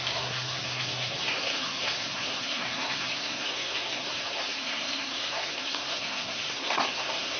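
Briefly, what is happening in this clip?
Steady trickle of water running into a koi pond, with scattered short pops and splashes as koi take floating pellets at the surface.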